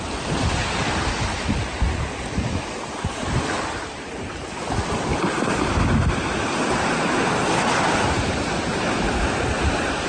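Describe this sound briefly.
Small waves breaking and washing up the sand, with wind buffeting the microphone in low thumps.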